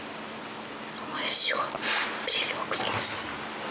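Soft whispering in a few short, breathy bursts, starting about one and a half seconds in.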